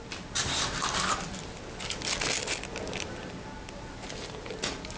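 Small clear plastic bags of model parts crinkling as they are handled, in a few short rustles.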